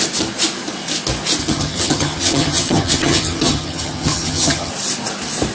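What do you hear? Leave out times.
Hands patting and smoothing a sheet of pie dough: soft, irregular taps and rubbing.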